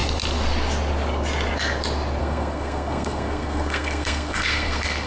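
Scattered small clicks and rustling from hands handling a small voice recorder while it rewinds, over a faint steady low hum.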